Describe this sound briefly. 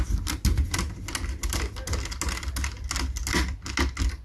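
A small precision screwdriver clicking and scraping on a screw and the plastic and metal frame of a ThinkPad T61 laptop as it is undone.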